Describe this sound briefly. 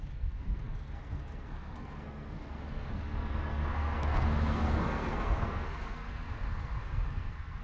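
Wind buffeting the microphone of a camera on a moving bicycle, a steady low rumble throughout.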